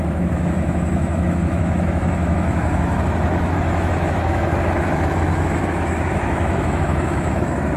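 Tracked rice combine harvester's diesel engine running steadily under load, a continuous even drone.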